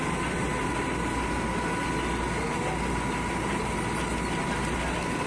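Heavy diesel truck engine running steadily at low revs, a constant low rumble with a faint steady whine on top, as it powers a truck-mounted crane lifting a sunken box truck.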